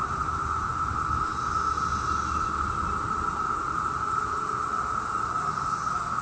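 Chorus of Brood II periodical cicadas (Magicicada): many males singing together in one loud, steady, unbroken drone.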